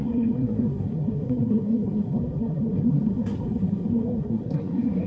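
A steady low hum made of several held pitches runs throughout. A few faint clicks and rustles come about halfway through and again later, as hair is rolled and handled.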